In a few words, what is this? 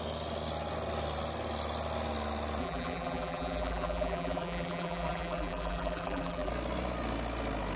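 tractor engine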